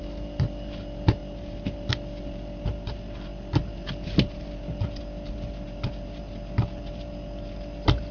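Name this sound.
spoon on pot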